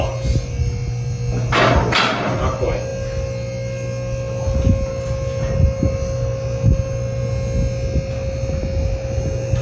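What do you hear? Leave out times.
The electric motor and hydraulic pump of a four-post car lift's power unit run steadily, raising the empty runways.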